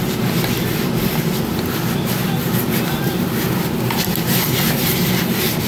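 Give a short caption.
A wet cleaning wipe being rubbed over a plastic computer mouse: faint, soft wiping and handling, with a few light ticks.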